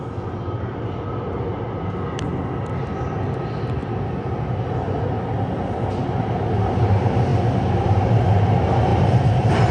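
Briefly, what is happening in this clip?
Beijing Subway Line 7 train pulling into a station out of the tunnel. Its rumble builds as it arrives, is loudest as the cars pass, and eases as the train slows, with a whine that rises slowly in pitch.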